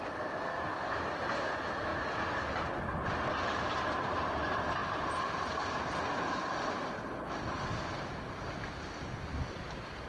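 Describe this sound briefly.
Articulated Amsterdam tram passing close by on rails, with a rising whine as it moves off.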